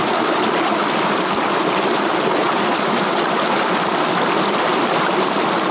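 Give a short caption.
Shallow mountain stream rushing and splashing in small cascades over boulders: a steady, unbroken sound of water.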